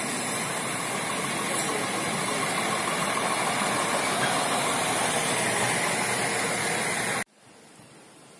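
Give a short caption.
Diesel multiple-unit train running past close by along a station platform.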